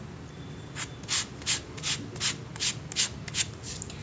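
A small piece of cardboard scraped and dabbed over wet paint on paper: a run of about nine short scratchy strokes, two or three a second, starting about a second in.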